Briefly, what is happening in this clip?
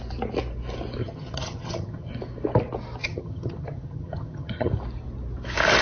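A person chewing a mouthful of crunchy chalk.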